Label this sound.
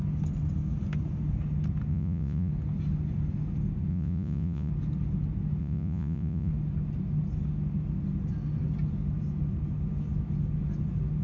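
airliner cabin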